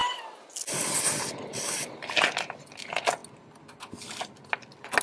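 A hiss lasting about a second, then a string of light metallic clinks and scrapes from hand tools and locking pliers working on the axle end of a Dana 35c rear axle, at the exposed drum-brake backing plate.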